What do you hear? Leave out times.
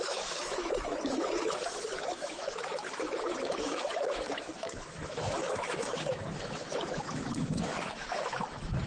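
River water flowing and sloshing close to the microphone, with uneven swells and small splashes, as from current moving around a wading angler's legs.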